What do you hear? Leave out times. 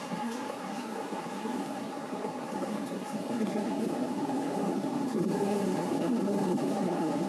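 A Seoul Metro 4000-series subway train running through a tunnel, heard from inside the car.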